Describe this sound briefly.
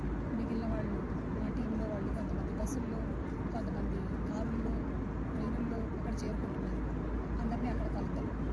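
Steady cabin noise inside a passenger jet airliner: the engines and airflow make a constant loud rumble, with faint voices underneath.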